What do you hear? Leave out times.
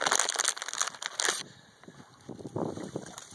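A dog chewing a wooden stick, with irregular bursts of crunching and crackling.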